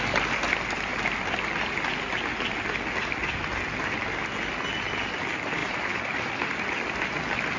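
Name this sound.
applause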